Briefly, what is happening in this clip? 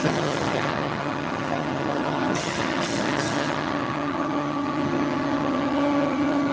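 Drives of a row of Weinmann tilting tables running as the tables lower, a steady mechanical whine made of several held tones.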